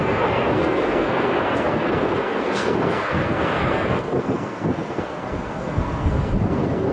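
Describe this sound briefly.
Jet airliner engine noise.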